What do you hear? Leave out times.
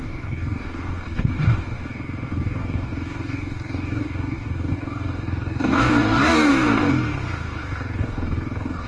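Honda CRF450X's single-cylinder four-stroke engine running as the dirt bike is ridden. The throttle is opened in about five rising-and-falling bursts between stretches of steadier running, with scattered knocks and rattles from the bike over rough trail.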